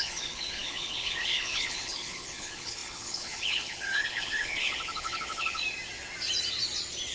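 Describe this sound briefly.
Many birds chirping and calling at once in a dense, continuous chorus of short high chirps.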